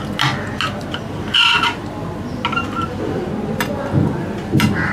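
Knife blade clicking and scraping against a ceramic plate while cutting through a soft, syrup-soaked balish mishti sweet: a string of sharp clicks, with one short scrape about one and a half seconds in.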